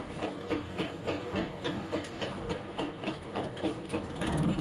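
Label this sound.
hydraulic breaker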